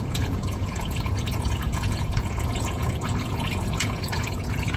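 Engine oil dripping and trickling from the car's drain into a catch pan, over steady wind noise, with a sharp click about four seconds in.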